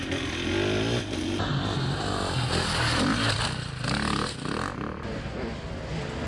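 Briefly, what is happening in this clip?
Enduro dirt bike engines revving hard, their pitch rising and falling again and again under throttle, as bike after bike climbs and rides the race course.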